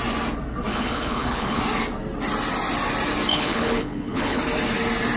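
Roland FJ-50 wide-format eco-solvent inkjet printer printing: the print head carriage sweeps across the media with a steady mechanical hiss. The hiss breaks off briefly about every two seconds, three times in all, as the carriage turns at the end of each pass.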